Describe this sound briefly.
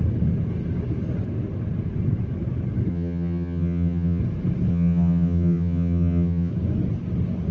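Passenger train running along the track, heard from inside the carriage: a steady low running noise with a few brief knocks.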